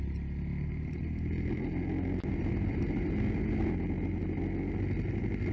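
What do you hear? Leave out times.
Go-kart engine heard from on board, the note repeatedly climbing as the kart accelerates and falling back when it slows.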